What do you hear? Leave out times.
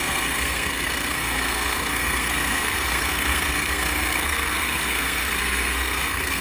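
Rental go-kart's small engine running steadily under throttle, heard from on board with heavy wind rumble on the microphone.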